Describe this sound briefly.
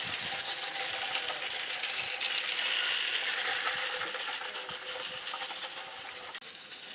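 A 16mm-scale live-steam garden-railway locomotive running on 45mm track, a rapid clattering hiss of its steam exhaust and wheels on the rails.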